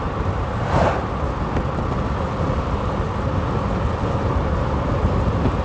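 Steady low wind noise on the microphone, with a brief louder swell about half a second in.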